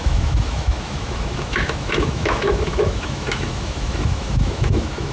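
Scattered plastic clicks and taps as a Honda Odyssey's rear tail-light parts are fitted back together by hand. Two low thumps, the loudest sounds, come near the end as the part is pressed home.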